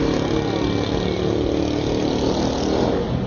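Street traffic: a motor vehicle's engine passing, its pitch sliding as it goes by, over a steady rush of traffic noise.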